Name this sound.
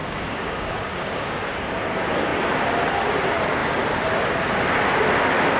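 rushing noise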